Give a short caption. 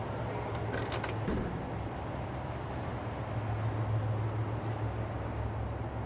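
The driver's door of a 1970 Plymouth Superbird being opened.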